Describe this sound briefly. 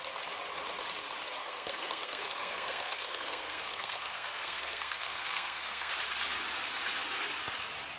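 N-gauge KATO 381 series model train running on a plastic viaduct track: a steady motor and wheel hum grows louder as it approaches.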